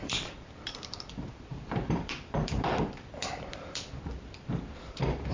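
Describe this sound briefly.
Steel hand tools clicking, scraping and tapping against the U-joint retaining clips in the yoke of a Dana 44 front axle shaft as a clip that is hung up in its groove is worked out. The sounds come as irregular separate metallic clicks and knocks.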